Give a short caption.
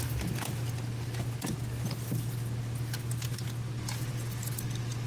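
Plastic wiring-harness connectors and cables clicking and rattling as they are handled.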